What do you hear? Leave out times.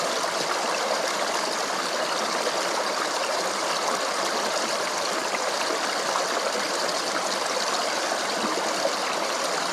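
Flowing stream water babbling in a steady, unbroken rush.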